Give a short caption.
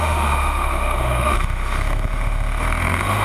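TM 450 SMX supermoto's single-cylinder four-stroke engine heard on board, revving up through the gears and dropping back again and again as it accelerates out of corners and brakes into the next. Wind rushes over the microphone throughout.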